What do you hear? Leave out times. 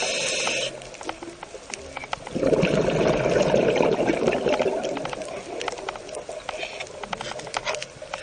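A scuba diver breathing through a regulator underwater.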